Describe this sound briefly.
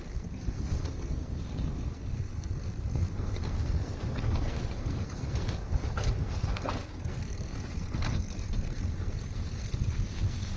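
Mountain bike ridden fast down a dirt trail: a steady wind rumble on the microphone, with scattered sharp knocks and rattles from the bike over bumps.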